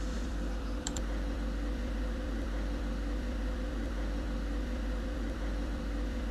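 Steady low electrical hum with even background hiss, the noise floor of the recording, and one faint click about a second in.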